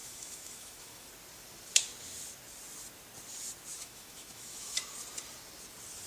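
Metal drywall knife scraping lightly over wet knockdown texture on a ceiling, flattening the compound's peaks. Faint rasping strokes, with a sharp click about two seconds in and another about five seconds in.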